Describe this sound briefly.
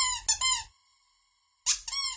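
Squeaky dog toy squeezed over and over: about a dozen short squeaks at irregular intervals, some in quick pairs, each falling in pitch.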